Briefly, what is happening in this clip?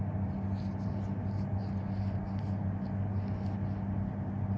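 A steady low electrical hum, with faint soft ticks and rustles from gloved fingers and cotton pads pressing on the skin.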